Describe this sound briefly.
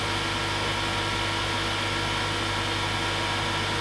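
Steady electrical mains hum over quiet room noise.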